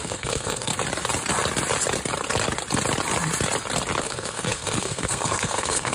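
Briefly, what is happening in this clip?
Kitchen knife slicing tomatoes on a bamboo cutting board, the blade knocking on the wood in irregular strokes. Under it runs a steady dense patter of rain.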